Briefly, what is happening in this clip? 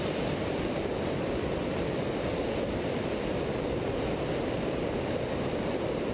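Stampe SV.4 biplane in steady cruising flight: an even drone of engine and propeller under heavy rushing airflow on the microphone mounted outside on the wing.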